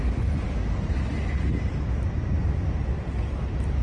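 Steady low outdoor rumble of trucks and traffic around a truck stop lot, mixed with wind buffeting the microphone.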